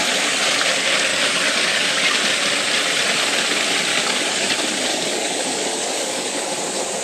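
Small waterfall pouring into a deep pool in a mountain stream: a steady rushing of water.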